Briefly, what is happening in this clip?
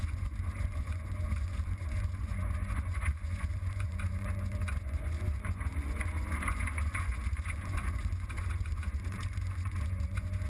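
A car driving across a rough, rutted field: a steady low rumble of engine and tyres, with the engine note rising and falling a little at times.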